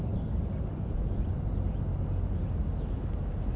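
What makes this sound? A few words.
outdoor ambience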